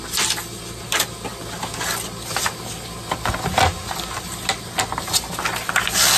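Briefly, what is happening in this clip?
Sheets of paper and card being handled and lined up on a sliding paper trimmer: scattered rustles, light taps and clicks, with a few brief scrapes of paper sliding.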